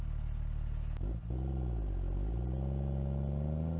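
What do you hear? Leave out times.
Muck cart's diesel engine pulling away and accelerating along the road.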